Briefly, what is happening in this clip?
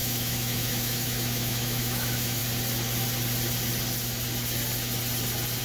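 Blueberry sorting line running: a steady machine hum under a loud hiss.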